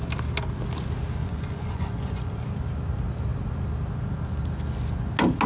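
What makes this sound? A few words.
click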